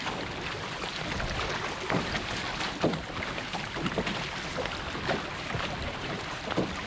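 Water rushing and lapping along an outrigger canoe under way, with a splash from the paddles about once a second, plus wind on the microphone.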